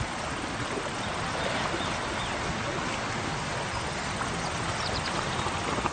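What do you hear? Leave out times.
Steady rushing of running water, like a stream or river, with an even hiss and no pitched sounds.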